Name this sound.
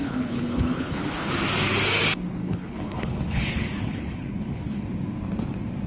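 hand dryer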